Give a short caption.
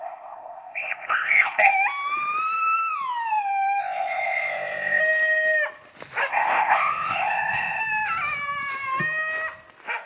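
Coyote howling.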